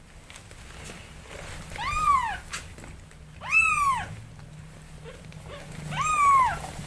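Newborn kittens mewing: three high, thin mews, each rising then falling in pitch, about two seconds apart.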